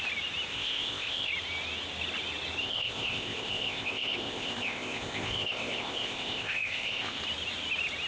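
Dawn chorus of many small birds chirping and trilling at once, busy and continuous, with short rising and falling notes overlapping.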